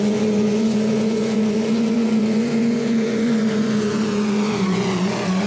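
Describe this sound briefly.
Diesel pickup engine at full throttle while pulling a weight-transfer sled, holding one steady high pitch.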